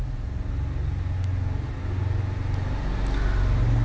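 A steady low rumble with a few faint ticks.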